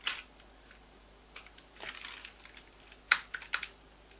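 Computer keyboard keystrokes: a handful of scattered key presses, the sharpest a quick cluster about three seconds in.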